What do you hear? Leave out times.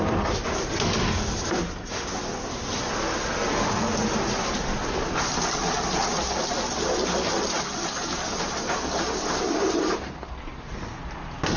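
Water spray from a hose wand hitting the plastic walls, tank and floor inside a portable toilet, rinsing it out after scrubbing.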